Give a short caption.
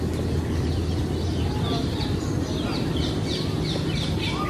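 Outdoor ambience: birds chirping and calling over a steady background noise.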